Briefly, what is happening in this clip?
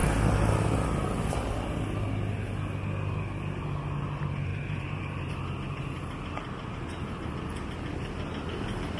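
Road traffic: motor vehicles passing one after another over a steady engine hum.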